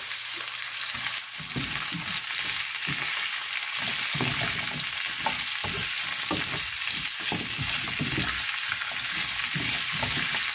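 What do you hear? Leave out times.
Broccoli, carrot and onion sizzling in a hot wok, with a spatula scraping and knocking against the pan at irregular moments as the vegetables are stir-fried.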